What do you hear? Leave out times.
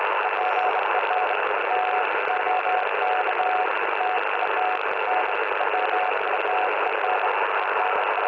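Morse code (CW) signal on the 40-metre band coming from a Yaesu FT-80C transceiver's speaker: one steady-pitched tone keyed on and off in dots and dashes over a constant bed of receiver hiss.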